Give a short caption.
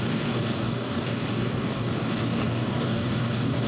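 Steady mechanical hum with a strong low tone, broken by a few sharp clicks as a screwdriver drives the access-panel screws back into the air conditioner's sheet-metal cover.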